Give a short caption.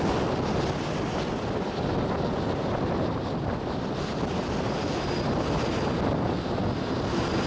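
Steady running noise of a bus heard from inside the cabin: engine and tyre rumble on a wet road.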